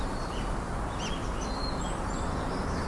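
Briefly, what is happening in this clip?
Small birds chirping in repeated bursts of short, high chirps with pauses between, over a steady low rushing noise.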